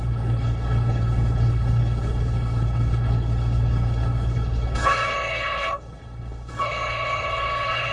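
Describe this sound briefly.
Small locomotive engine running steadily under the cab.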